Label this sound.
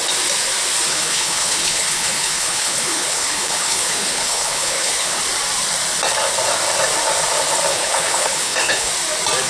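frying pan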